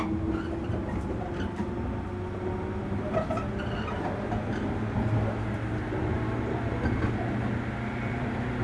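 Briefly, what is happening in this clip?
Running noise inside a 103 series electric train's motor car: a steady rumble of wheels on the rails with scattered clicks, and traction motor and gear whine rising slowly in pitch as the train gathers speed.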